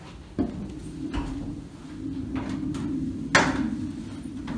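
Feet knocking on the rungs of a ladder as a man climbs it: several uneven knocks and clunks, the loudest about three and a half seconds in, over a low steady hum.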